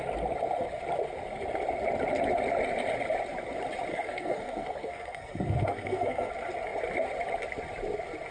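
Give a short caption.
Underwater sound in a swimming pool, heard through a submerged camera: scuba regulators' exhaled bubbles gurgling over a steady muffled watery rush, with a few dull knocks.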